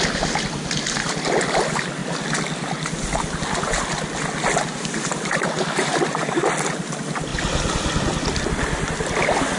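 Wind on the microphone and water lapping around a small moored motorboat, with scattered small knocks and clicks from gear being handled aboard.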